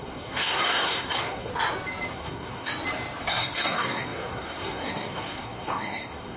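Metal pots, utensils and dishes clattering and clinking in a restaurant kitchen, in two bursts, one about half a second in and one around three seconds in, with short ringing clinks between, over a steady kitchen hum.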